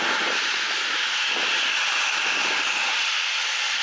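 Steady hiss of steam escaping from GWR 2-6-0 tank locomotive 9351 as it stands with steam up.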